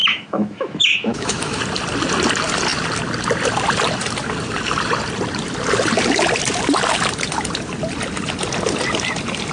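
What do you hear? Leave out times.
Animal calls in three parts.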